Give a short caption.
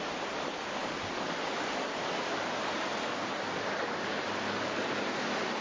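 Steady rush of surf and wind at an inlet.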